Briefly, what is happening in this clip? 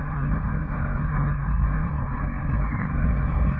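Motorcycle riding at highway speed.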